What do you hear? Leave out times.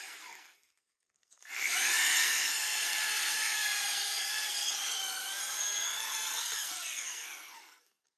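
Stihl MSA 300 battery chainsaw's electric motor and chain whining as it saws dry wood at its top power setting.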